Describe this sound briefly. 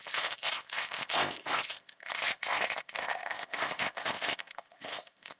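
Plastic shrink-wrap on a sealed hockey card box being slit and torn off: a run of sharp crackles and tearing sounds.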